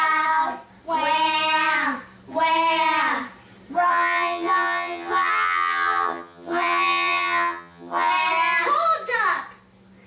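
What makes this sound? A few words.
child singing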